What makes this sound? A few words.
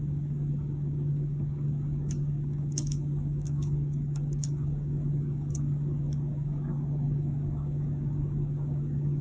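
hum, budgerigar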